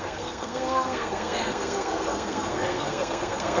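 Voices of people talking in the background, faint and broken, over a steady hiss of outdoor noise.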